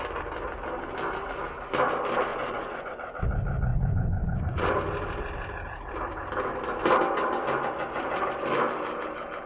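Experimental sound-art soundtrack: a dense, crackling noise texture full of sharp clicks and clatters, with a deep rumble that cuts in abruptly about three seconds in and again near the end.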